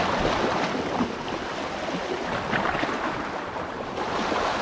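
Steady wash of sea water with wind buffeting the microphone.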